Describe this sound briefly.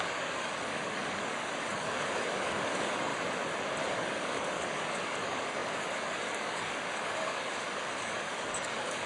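Ocean surf breaking and washing onto a sandy beach: a steady rush of waves that swells slightly now and then.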